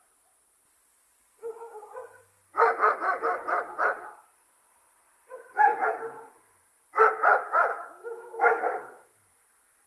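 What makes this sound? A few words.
dog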